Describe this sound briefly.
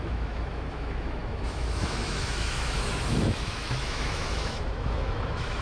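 Steady road traffic, buses and cars passing on an adjacent road, with a heavy low rumble.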